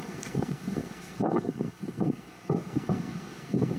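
Wind buffeting a phone microphone on a ship's deck in irregular gusts, the strongest about one and a half seconds in.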